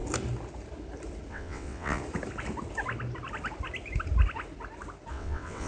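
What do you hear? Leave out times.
Guinea pigs gnawing and crunching on a raw cauliflower head.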